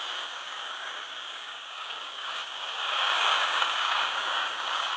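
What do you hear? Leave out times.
Skis scraping and hissing over packed snow, swelling and easing with each turn.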